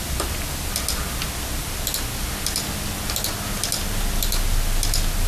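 Computer keyboard keys and mouse buttons clicking at irregular intervals, some clicks in quick pairs, over a steady low hum.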